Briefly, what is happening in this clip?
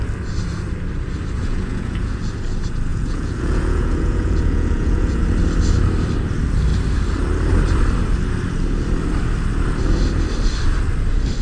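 Steady low rumble of wind and road noise while riding a motor scooter.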